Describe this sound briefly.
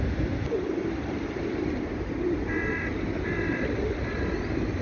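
Feral rock pigeons cooing: many low, overlapping, throaty coos that repeat and run together, over a steady low background rumble.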